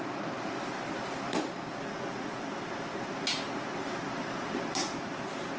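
Four short, sharp knocks or taps from hands and utensils at a sushi counter, spaced about one to two seconds apart, over a steady background noise.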